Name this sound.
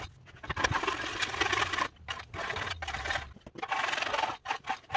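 metal scraping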